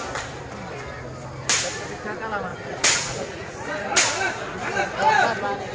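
A volleyball struck by hand during a rally: four sharp slaps about a second or so apart, with low voices from the crowd between them.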